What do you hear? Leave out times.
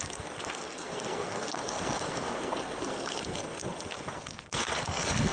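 Sea kayak paddles dipping and splashing with water lapping against the hull, a run of short irregular splashes over a steady wash of sea noise.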